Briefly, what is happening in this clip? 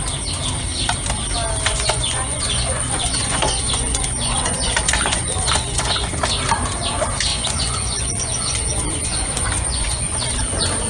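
Ducklings feeding in an aluminium basin: a rapid, irregular patter of small bill taps and clicks on the metal and feed.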